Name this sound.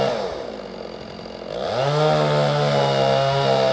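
chainsaw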